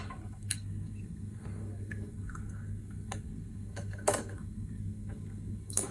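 Small candies clicking and rattling against a small glass bowl as a child's fingers pick through them: a rattle right at the start, then scattered light clicks, the sharpest about four seconds in and another near the end.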